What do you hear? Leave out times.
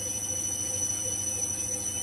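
Hoover H-Wash and Dry washer-dryer in its spin cycle: a steady high-pitched motor whine that climbs slowly as the drum picks up speed, over a low hum.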